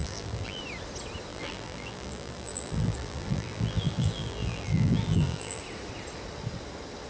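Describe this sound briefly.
Male bull-headed shrike singing its quiet autumn subsong (guzeri): soft, rambling warbled phrases of varied notes, coming and going in short runs.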